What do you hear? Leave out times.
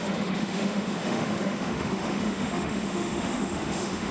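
London Underground S Stock train running past close on curved track: a steady rolling rumble.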